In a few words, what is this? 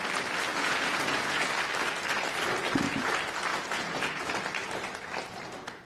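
applause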